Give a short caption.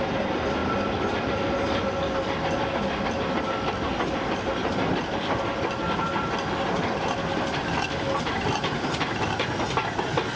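Rhaetian Railway steam-hauled train of historic wooden coaches approaching and passing close by, a steady rumble of the running train with wheels clattering over the rail joints.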